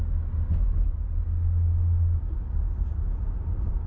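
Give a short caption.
A 1966 Ford Galaxie 500's 352 V8 cruising, heard from inside the car as a steady low engine rumble mixed with road noise.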